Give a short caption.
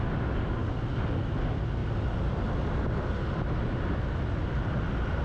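A motorbike riding through city traffic: steady engine and road noise, heard from the bike itself.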